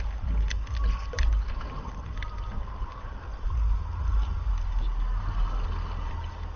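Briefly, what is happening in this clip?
A fine gill net being worked by gloved hands on a small boat, with scattered small clicks and rustles of net and fish over a steady low rumble.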